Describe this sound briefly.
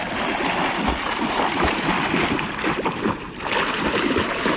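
Water splashing as a swimmer plunges into shallow lake water and thrashes along, churning the surface. The splashing is dense and uneven.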